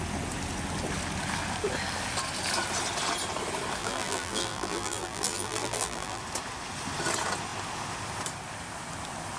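A Chevrolet Silverado 1500HD pickup's engine running as the truck pulls away, its tyres hissing and splashing through water on a flooded road.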